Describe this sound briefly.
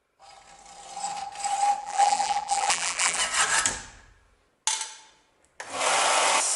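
Knocks and clatter of tools being handled.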